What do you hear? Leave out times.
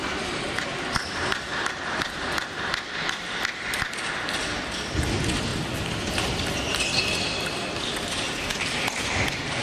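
Table tennis rally: a ping-pong ball clicking sharply off bats and table.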